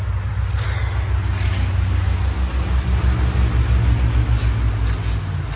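Outdoor heat pump condensing unit running: a steady low compressor and fan hum with a fast, even throb. Faint rustles of hands handling the unit's cabinet are heard over it.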